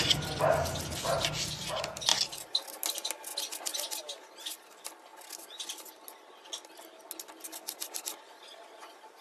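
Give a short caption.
Knife cutting vegetables.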